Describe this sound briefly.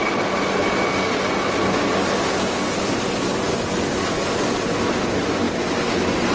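An electric rack-railway railcar running uphill, heard from inside the car: a steady rolling rumble with a high steady whine.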